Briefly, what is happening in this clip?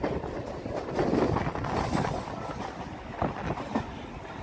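Running noise inside a moving MEMU electric passenger train coach: a steady rumble with wheels clacking over rail joints and the coach knocking and rattling irregularly.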